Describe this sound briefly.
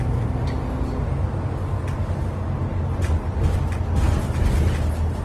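Volvo B7TL double-decker bus's six-cylinder diesel running steadily under way, heard from inside the passenger saloon.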